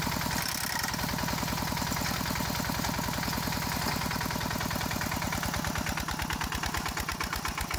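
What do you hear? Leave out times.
Heavy machine's engine running continuously, with a steady low firing rhythm.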